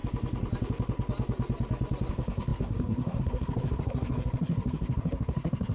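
Royal Enfield Bullet's single-cylinder four-stroke engine running at low revs with a rapid, even beat as the motorcycle is ridden slowly over a rough stony track.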